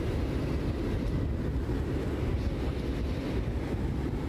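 Waves of a rough sea at high tide breaking and washing up the beach: a loud, steady rumbling wash.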